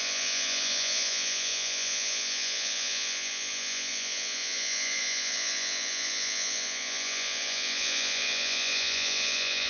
Sound effects > Other mechanisms, engines, machines
TOOLPowr-Distant Electric Saw, Cutting Wood Nicholas Judy TDC
An electric saw cutting wood in distance.
distance, wood